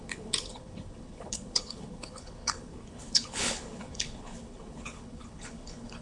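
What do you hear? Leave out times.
A person chewing bamboo shoots and leafy greens with the mouth open: wet chewing and smacking, with many short sharp mouth clicks and crunches.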